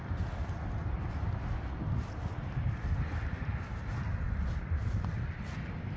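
Wind buffeting the microphone: an uneven low rumble with a steady hiss over it.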